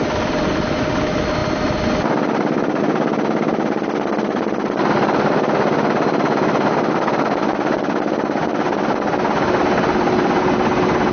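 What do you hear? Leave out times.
Helicopter rotor and engine noise, a dense steady chopping drone, heard from aboard the aircraft.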